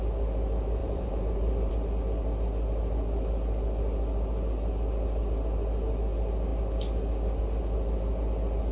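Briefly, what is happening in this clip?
A steady low hum with an even hiss over it, unchanging throughout, with a few faint tiny ticks.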